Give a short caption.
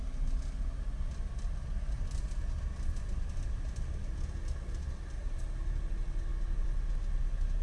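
Car moving slowly, heard from inside the cabin: a steady low rumble of engine and tyres, with a faint engine hum that shifts slightly in pitch.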